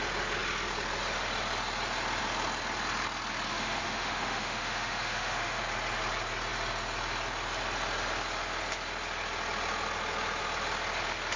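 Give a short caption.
2002 Freightliner FL80 vactor truck's diesel engine idling steadily.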